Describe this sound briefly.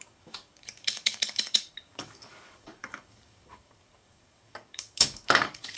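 Spring-loaded desoldering pump (solder sucker) being cocked and fired again and again at the solder joints of an audio jack.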